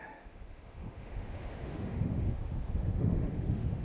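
Wind rumbling and buffeting on the microphone, growing stronger after about a second, over the wash of small surf breaking on the beach.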